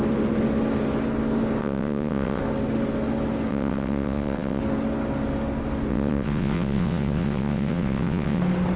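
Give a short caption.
Outboard motors of passing powerboats running at speed, a steady engine drone.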